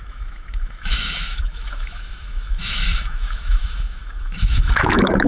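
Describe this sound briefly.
Seawater sloshing around a GoPro HERO 3 Black's waterproof housing as it bobs at the surface.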